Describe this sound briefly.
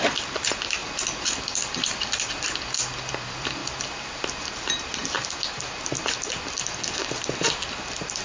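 Kitten chewing its food.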